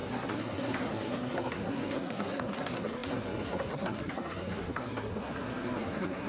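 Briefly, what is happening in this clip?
Case CX210 tracked excavator travelling: its diesel engine runs steadily while the steel crawler tracks clank and clatter throughout.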